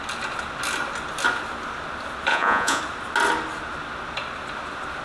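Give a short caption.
Irregular metallic clicks and clinks of a wrench working a lower bell housing bolt loose.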